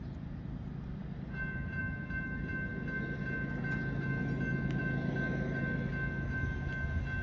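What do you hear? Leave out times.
Approaching Union Pacific diesel locomotive sounding its multi-chime air horn for the crossing.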